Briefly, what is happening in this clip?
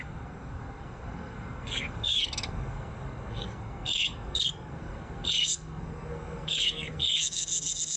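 Pet budgerigars chirping in their cage.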